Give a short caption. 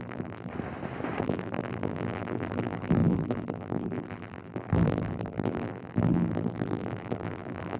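Aerial fireworks going off without a break: a dense crackling.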